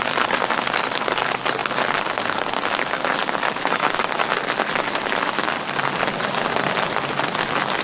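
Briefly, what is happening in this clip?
Steady rain, with many separate drops clicking sharply on a hard surface in a dense, even crackle.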